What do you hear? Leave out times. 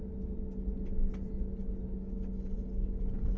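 Cabin noise of an Airbus A320-family jet airliner taxiing: a steady engine hum at idle over the low rumble of the wheels on the taxiway.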